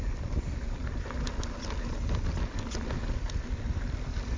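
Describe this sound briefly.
Wind buffeting the microphone on a fast mountain-bike ride, with a low rumble and scattered clicks and rattles.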